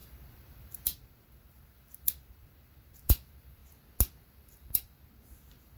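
The leaf shutter of an Argus C3 camera, out of the camera body, being fired by hand: six sharp clicks about a second apart, a few with a softer click just before.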